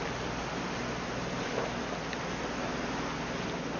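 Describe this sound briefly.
Boat underway.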